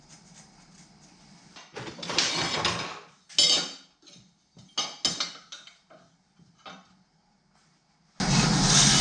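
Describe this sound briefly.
Power drill boring holes through steel plate in repeated short bursts.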